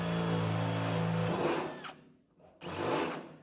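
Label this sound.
drill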